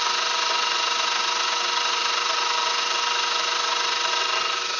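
Manual lathe cutting steel heavy-wall tubing with a carbide-insert boring bar: a steady machine hum and whine with the hiss of the cut, easing slightly near the end. The insert is cutting well and throwing a decent chip.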